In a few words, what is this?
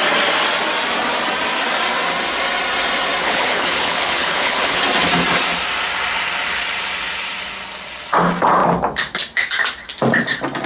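fireworks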